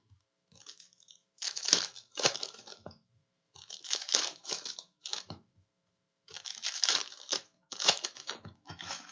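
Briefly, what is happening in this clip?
Foil trading-card packs of 2019-20 Panini Hoops basketball crinkling and crackling as they are handled one after another.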